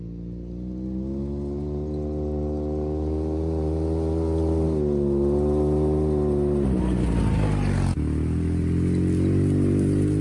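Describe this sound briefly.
Polaris RZR 800 side-by-side's twin-cylinder engine running again after a head gasket replacement, revving up and down as it is driven closer and growing louder.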